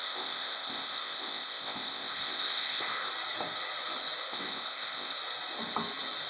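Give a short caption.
Grated onion sizzling in hot oil in an aluminium pan: a steady frying hiss.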